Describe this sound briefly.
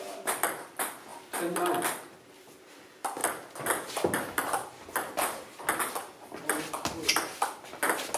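Table tennis rallies: the ball clicking sharply off bats and the table in quick succession.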